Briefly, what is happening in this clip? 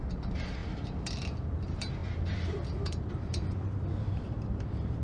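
Small metallic clicks and clinks of needle-nose pliers working the sheet-metal factory rotor retaining clips off the wheel studs of a disc brake rotor.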